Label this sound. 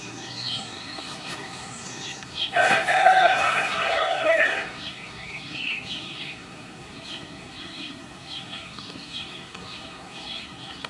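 rooster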